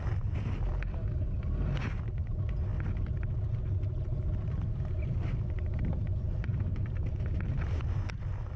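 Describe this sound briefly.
Steady, loud low rumble with a faint steady hum over it and a few light clicks.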